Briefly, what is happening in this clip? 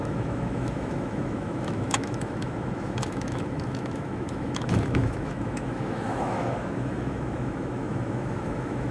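Road noise inside a moving car's cabin: a steady low rumble.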